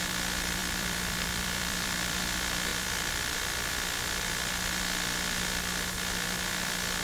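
Steady hiss with a faint low hum and a higher whine, unchanging and with no other sound: the noise floor of a silent home-movie film transfer.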